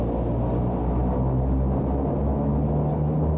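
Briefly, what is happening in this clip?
Turboprop airliner's engines and propellers running steadily, heard from inside the cabin while taxiing.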